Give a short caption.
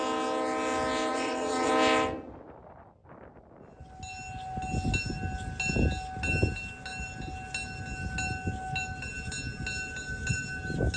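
Illinois Terminal 1605 diesel locomotive's horn sounding the grade-crossing signal: two long blasts, one short and one long, over the running engine. After the last blast a bell rings steadily.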